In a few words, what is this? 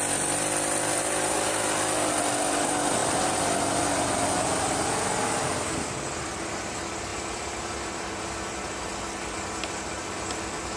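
trolley engine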